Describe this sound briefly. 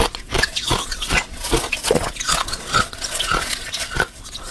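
Thin, feathery balloon ice being bitten and chewed: a dense, unbroken run of crisp crunches and crackles.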